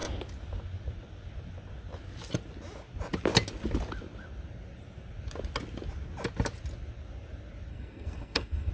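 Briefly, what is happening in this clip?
Hand-operated bucket pump being worked to push gear oil into a semi truck differential.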